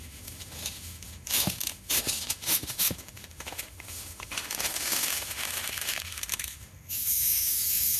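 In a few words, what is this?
spray can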